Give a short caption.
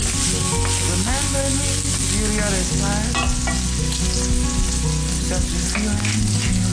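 Diced pancetta frying in a stainless steel pan.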